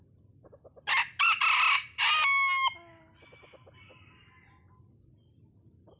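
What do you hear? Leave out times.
Red junglefowl rooster beating its wings briefly.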